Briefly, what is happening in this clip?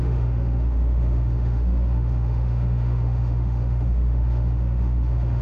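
1-litre stock car engine idling steadily, heard from inside the car's cabin.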